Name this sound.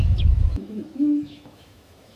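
birds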